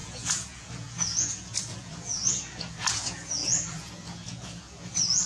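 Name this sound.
animal chirps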